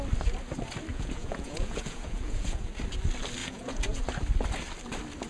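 Several people in a group talking at once, with a low rumble of wind on the microphone.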